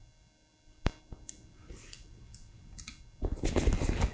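Two sharp clicks about a second apart, then near the end about a second of cloth rustling with rapid small clicks as hands work at the front of a heavy jacket.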